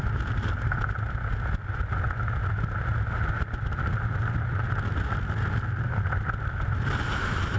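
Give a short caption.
Loud, steady rush of freefall wind blasting across a helmet-mounted camera's microphone.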